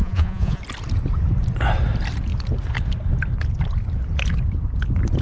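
Water splashing and sloshing in short bursts as hands handle a pike in a landing net at the surface, over a steady low wind rumble on the microphone.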